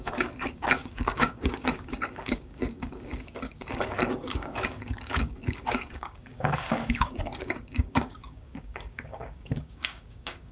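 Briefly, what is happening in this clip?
Close-miked chewing of soft cream-filled bread: wet mouth smacks and squishes, with the soft tearing and biting of the bread.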